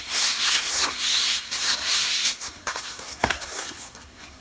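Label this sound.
foam handling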